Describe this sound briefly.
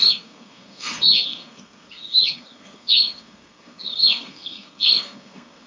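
Small birds chirping faintly.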